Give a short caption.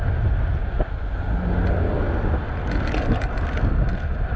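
Wind buffeting a chest-mounted action camera's microphone on a moving bicycle, a steady low rumble, with road traffic passing alongside.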